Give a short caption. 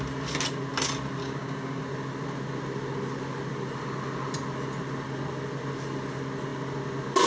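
A Miller Econotig TIG welder switched on and humming steadily in DC-negative mode, with a few sharp knocks.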